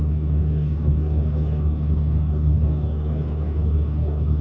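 Steady low drone of a semi-truck's engine and road noise heard inside the cab while cruising at highway speed.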